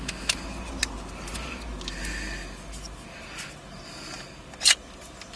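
Hard plastic parts of a car phone mount being handled and fitted together, with scattered light clicks and one sharper click about four and a half seconds in, over a low rumble that fades after the first half.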